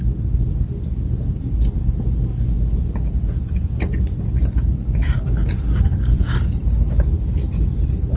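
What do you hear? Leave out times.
A person chewing a bite of a footlong chili cheese coney.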